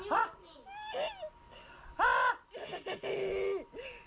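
Children's voices calling out and squealing with no clear words: several short high-pitched cries, the loudest a held call about two seconds in and another lasting nearly a second shortly after.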